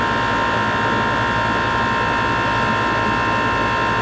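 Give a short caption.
Heat pump running: a steady mechanical drone with an even, high whine that does not change.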